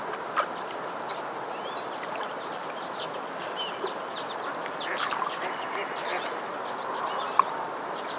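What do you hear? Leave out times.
Small sea waves washing steadily onto a sandy beach.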